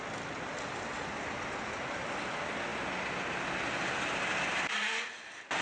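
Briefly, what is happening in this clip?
Steady city street noise with road traffic, growing slightly louder.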